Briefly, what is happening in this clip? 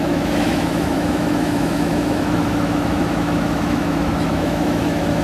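JCB 3DX backhoe loader's diesel engine running at a steady working speed while the backhoe digs, with a few short knocks.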